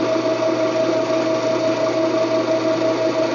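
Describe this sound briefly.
Old Craftsman metal lathe running under its motor with the spindle turning at steady speed: an even mechanical hum with a steady mid-pitched tone.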